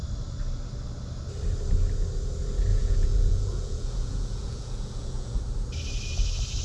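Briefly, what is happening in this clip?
Low rumble of wind buffeting the microphone outdoors.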